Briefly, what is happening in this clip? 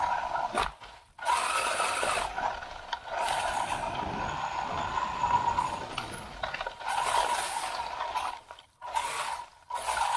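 WLtoys 144001 RC buggy's electric motor and gear drivetrain whining under throttle, heard up close from a camera mounted on the car.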